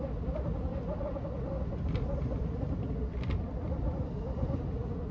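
JR West 227 series electric train running along the track, heard inside the driver's cab: a steady low rumble with a wavering mid-pitched tone over it, and two short clicks about two and three and a half seconds in.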